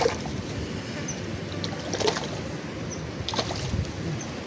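Steady rushing water noise at the river's edge, broken by a few sharp knocks, as a hooked fish is played on a spinning rod. A faint high chirp repeats about every second and a half.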